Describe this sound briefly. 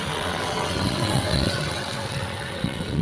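Motorbikes passing on the road, engine sound swelling and fading.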